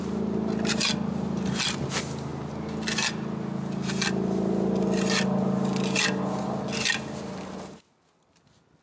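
Steel trowel scraping over fresh cement repair mortar as a fillet is worked into a wall-floor angle: about eight short, sharp scrapes a second or so apart over a steady low hum, all stopping suddenly near the end.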